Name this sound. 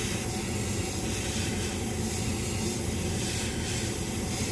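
airbrush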